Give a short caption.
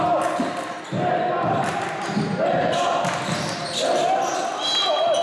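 Basketball game sounds in an echoing gym: the ball bouncing on the court and players calling out.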